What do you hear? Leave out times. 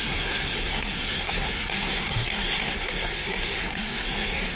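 Snowmobile running at a steady trail-riding speed: a constant engine drone under frequent rattling clicks from the machine.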